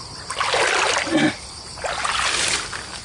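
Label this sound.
water splashing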